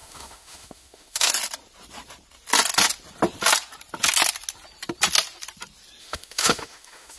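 Western red cedar shake splitting off the block as a froe is levered through the grain: a string of irregular crackling, tearing bursts of wood fibre over several seconds.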